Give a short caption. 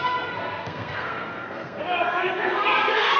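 Girls' volleyball in a gym: players' high voices calling and cheering over one another, with the ball being struck and bouncing on the hardwood court, echoing in the hall.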